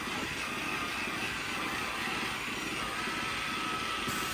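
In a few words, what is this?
milking machinery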